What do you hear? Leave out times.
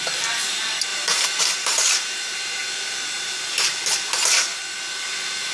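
Pickled fruit being tossed and stirred by a gloved hand in a plastic-lined basket, making irregular bursts of rustling and rattling.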